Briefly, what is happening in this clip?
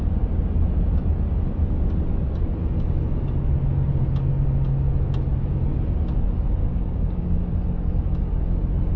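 Volvo FH Aero truck cruising, heard from inside the cab: a steady low engine drone with tyre noise on a wet road.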